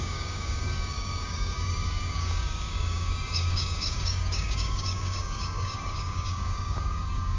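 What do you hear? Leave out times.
DJI Neo mini drone's propellers whining in flight.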